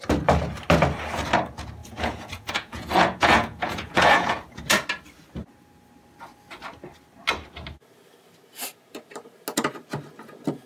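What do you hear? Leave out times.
Wooden sauna wall and heater panels being handled and fitted: irregular knocks, clacks and scrapes of wood on wood.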